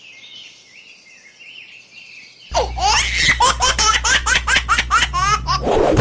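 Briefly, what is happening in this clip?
Two stretches of baby laughter, each starting and stopping abruptly, with high bird chirps and twittering in between.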